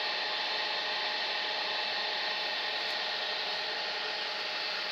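Steady, even background noise with a few faint steady hums and no distinct knocks or other events.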